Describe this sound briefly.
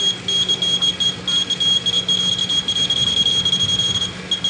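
Piezo buzzer of a homemade seismograph sounding its earthquake alarm, a steady high-pitched beep.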